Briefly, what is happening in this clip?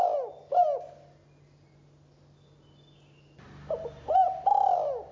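Spotted dove cooing loudly.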